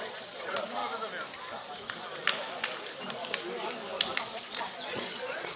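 Indistinct voices of men talking at a distance, with scattered short sharp clicks.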